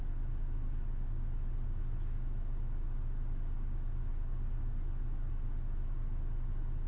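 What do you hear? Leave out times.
Route bus underway, heard from inside: a steady low engine hum and road rumble with no change in pace.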